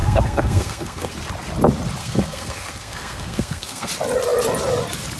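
Dogs playing rough together and vocalizing: a sharp, short dog sound about one and a half seconds in and a longer, wavering one near the end.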